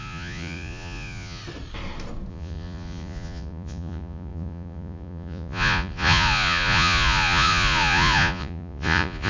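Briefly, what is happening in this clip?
Power drill driving stainless steel countersunk screws.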